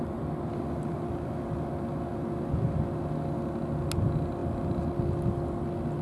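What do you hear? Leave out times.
Engine running steadily, a low drone holding several constant tones.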